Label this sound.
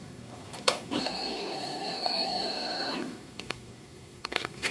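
fuel pump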